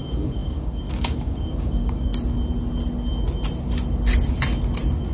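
Scattered sharp clicks, about eight of them and irregularly spaced, the strongest about a second in, over a faint steady hum.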